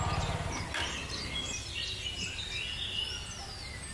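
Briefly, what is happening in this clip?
Motorcycle engine idling with an even beat.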